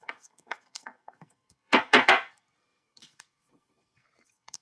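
Trading cards and plastic pack wrappers being handled, with light rustling and clicking, then three quick, loud knocks against the table about two seconds in.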